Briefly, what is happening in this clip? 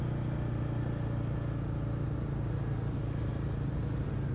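ATV engine running at a steady, even throttle, heard from the rider's seat as it moves along a dirt track.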